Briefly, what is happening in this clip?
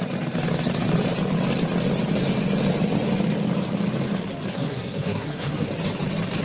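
Supercharged burnout-truck engine idling steadily with a low rumble, just after its burnout.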